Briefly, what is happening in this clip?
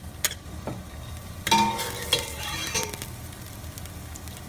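Minced garlic sizzling in hot olive oil in a stainless steel pot, stirred with a metal spoon.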